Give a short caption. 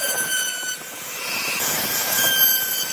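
Makita electric rotary tool running at high speed with a steady high-pitched whine, its small bit grinding grooves into wood with a scratchy rasp. The whine wavers in pitch as the bit is pressed into the cut.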